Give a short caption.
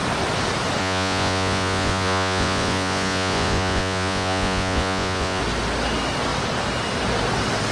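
Steady wind-and-rain noise with an uneven low rumble of wind buffeting the microphone.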